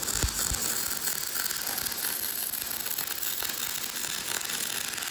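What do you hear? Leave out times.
Robotic MIG welding arc crackling and sizzling steadily as the wire-fed torch lays a weld, throwing spatter.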